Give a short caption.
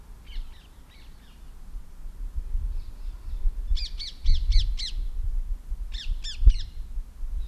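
A bird calling in four quick bursts of short, harsh, rapidly repeated calls.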